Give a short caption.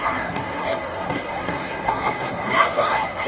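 Rugby players' voices shouting and calling to one another on an open pitch.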